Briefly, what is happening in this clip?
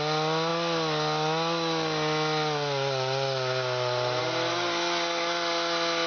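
Stihl chainsaw running at high revs while cutting through a fallen tree trunk; its engine note wavers up and down as the chain bites into the wood.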